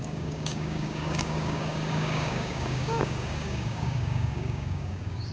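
A steady low mechanical hum, with a few faint clicks and one short rising squawk from an Alexandrine parakeet about three seconds in.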